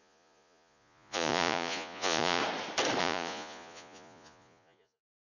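Rapid gunfire from several guns, starting about a second in with three loud surges of shots under a second apart, then thinning out and cutting off suddenly.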